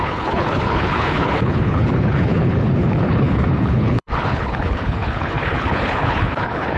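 Wind rushing over the microphone, with a faint steady whine, while riding an e-bike. The sound cuts out for an instant a little over halfway through.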